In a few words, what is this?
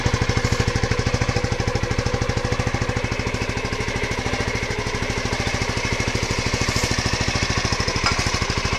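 motorcycle engine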